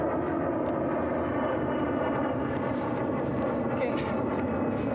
Cl., Chía, Cundinamarca, Colombia - Park Day
Park Day. This soundscape was recorded in Chía, near a main road, at 5 o'clock in the afternoon. We can identify sounds mainly of people walking and talking, children playing, people playing sports, swings squeaking, wind and birds. We can also hear a light traffic in the background, and an airplane passing over the place.
24 November